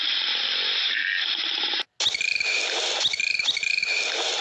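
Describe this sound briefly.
Bottlenose dolphin whistles and clicking.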